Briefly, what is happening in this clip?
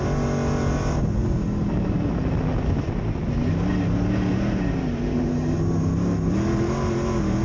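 602 crate V8 engine of a dirt-track sportsman race car heard from inside the cockpit at racing speed.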